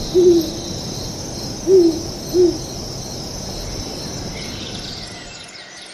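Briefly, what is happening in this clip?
Owl hooting.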